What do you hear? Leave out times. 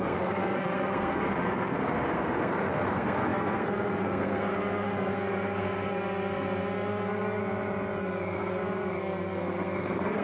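DJI Phantom quadcopter's motors and propellers whining steadily, recorded from the drone itself.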